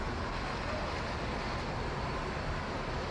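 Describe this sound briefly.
City road traffic noise: a steady hum of passing vehicles, including a double-decker bus.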